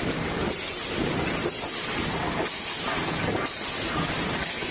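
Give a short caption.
Tin-can production machinery running: a steady, rapid, even clatter of mechanical strokes over a continuous hiss.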